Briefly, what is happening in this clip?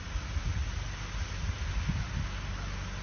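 Steady hiss of a pond fountain's spraying water.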